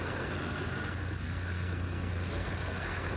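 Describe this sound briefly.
Loud, steady rush of wind and a jump plane's propeller engine at the open door.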